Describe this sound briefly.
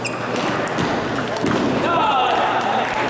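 Table tennis ball clicking off paddles and the table in quick exchanges, with background chatter of voices.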